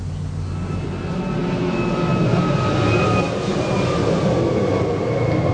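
A fixed-wing aircraft flying past, a steady engine drone that swells about one and a half seconds in, with its pitch sliding slowly down.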